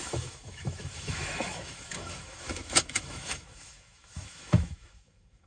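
Handling noises inside a car: rustling with a few soft thumps, two sharp clicks about three seconds in, and a heavier thump shortly before the end.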